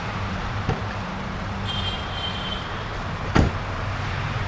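Jeep Wrangler idling steadily, with a small click about a second in, a brief high beep near the middle, and a car door shut with a single thump about three and a half seconds in.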